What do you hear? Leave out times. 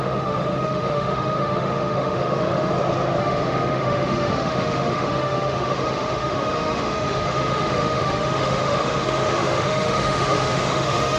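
Approaching diesel freight train.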